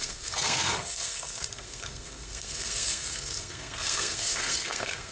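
Footsteps and rustling in loose straw as a person moves about, with one short, loud burst of noise about half a second in.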